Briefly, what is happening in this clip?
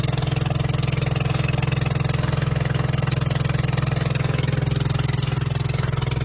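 Engine of a motorized outrigger boat running steadily under way, an even drone, with water rushing past the hull.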